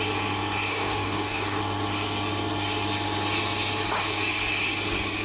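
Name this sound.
knife sharpener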